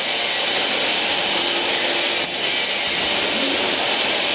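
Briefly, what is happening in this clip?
Flour-coating peanut roaster machine running, with a steady, loud rushing noise.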